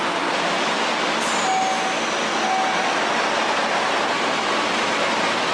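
Steady noise of a Yokohama Municipal Subway Blue Line 4000 series train standing at an underground platform with its onboard equipment running. A faint high whine sets in about a second in and slowly falls in pitch. Two short tones sound about a second apart.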